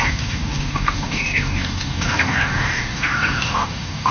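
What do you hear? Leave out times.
A flock of free-range hens and roosters clucking, with short calls scattered throughout and busier bursts now and then.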